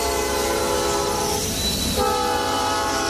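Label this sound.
train horn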